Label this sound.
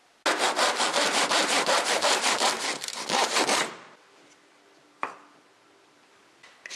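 hand saw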